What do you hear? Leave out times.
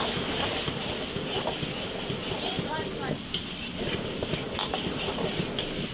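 Food sizzling and frying in a large wok, with scattered sharp clinks and scrapes of the stirring through a steady hiss.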